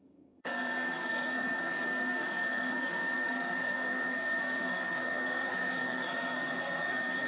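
Electric stand mixer running at speed with a balloon whisk, whipping cream in a steel bowl: a steady motor whine with a constant high tone, starting suddenly about half a second in.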